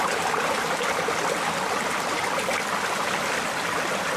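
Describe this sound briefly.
Small forest stream trickling over stones: a steady rush of water with small splashes scattered through it.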